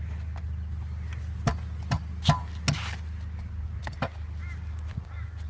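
Scattered sharp knocks and clacks of a stunt scooter's deck and wheels on the concrete ramp and its metal coping, the loudest about two and a half seconds in, over a steady low rumble. A bird calls a few times near the end.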